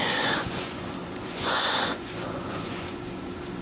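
Two short, breathy nasal exhales, like snorts, about a second and a half apart, over a faint steady hum.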